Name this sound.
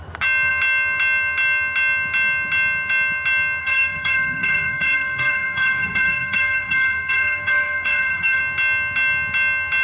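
crossing bell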